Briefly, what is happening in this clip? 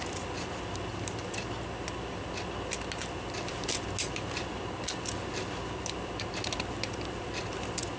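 Irregular sharp metal clicks and taps of a nut driver working the small nuts on a brass Regula cuckoo clock movement.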